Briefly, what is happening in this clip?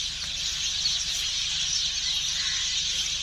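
Rural outdoor ambience.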